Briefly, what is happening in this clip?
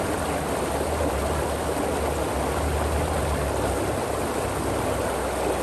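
Stream water rushing and gurgling over rocks, a steady, even flow.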